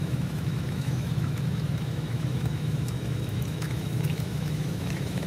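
Scattered small clicks and rustles of young macaques feeding on grass and moving through dry leaves close by, over a steady low hum.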